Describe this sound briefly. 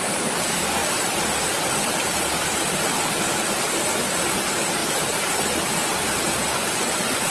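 Steady rush of a shallow, rocky river flowing over stones: a continuous even hiss with no breaks, with a faint steady high whine over it.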